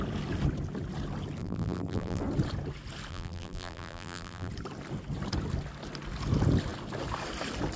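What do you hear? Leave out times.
Wind buffeting the microphone in uneven gusts, with water splashing against the hull of a Hobie sailing kayak on choppy water.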